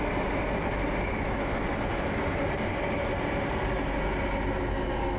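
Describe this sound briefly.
Singapore MRT train heard from inside the carriage: a steady rumble of wheels on rail, with the electric drive's whine falling in pitch as the train slows into the next station.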